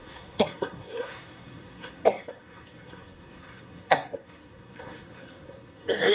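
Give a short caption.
A woman gagging and coughing in a handful of short, sharp outbursts.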